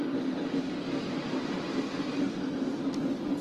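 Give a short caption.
San Francisco cable car in motion: a loud, steady rumble and whir of the car running on its rails and the cable moving in the street slot beneath, broken by a few sharp clanks.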